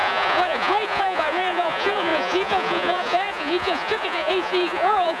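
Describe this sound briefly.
Arena sound of a live basketball game: a steady murmur of crowd voices.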